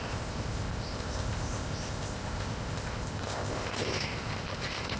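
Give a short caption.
Calico cat chewing dry kibble.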